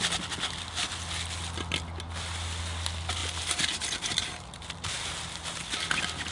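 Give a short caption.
Camping gear being packed by hand: rustling and crinkling of a fabric pouch, with scattered small knocks and clicks as a metal pot is handled and stowed.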